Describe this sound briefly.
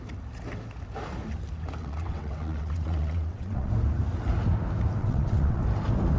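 Low, steady engine rumble of a passing motor.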